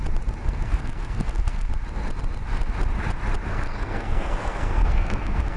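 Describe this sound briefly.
Steady wind rush and low buffeting on a bike-mounted camera's microphone as a road bike rides at speed in a group.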